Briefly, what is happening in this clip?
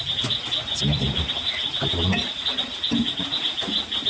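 A steady chorus of night insects chirping in fast, even pulses. Over it come faint clicks and soft scrapes from a knife and fork cutting into a roast chicken in a metal pan.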